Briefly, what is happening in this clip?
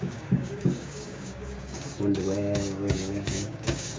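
Kraft paper being folded and pressed flat by hand, giving short repeated rustles and rubs as the glued fold is smoothed down.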